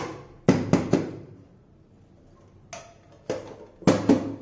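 Upturned aluminium cake tin knocked and tapped against a plate to release the baked cake: a string of sharp metallic knocks in irregular groups, each ringing briefly.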